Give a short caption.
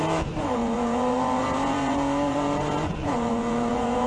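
BMW E36 328 rally car's straight-six engine, heard from inside the stripped cockpit, revving hard through the gears at racing pace. Its pitch climbs and drops sharply at each upshift, and falls away several times as the driver lifts and brakes for corners before pulling up again.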